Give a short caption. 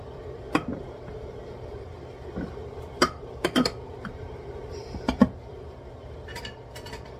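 Wooden spatulas stirring cabbage in a stainless steel pot, knocking and clacking against the pot's sides and rim.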